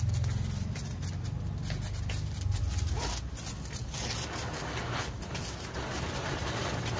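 Ground spinner firework (chakri) fizzing as it spins on the ground, with crackling sparks. A low rumble lies under it at first. The hiss grows much louder about three and a half seconds in, as the spinner gets going.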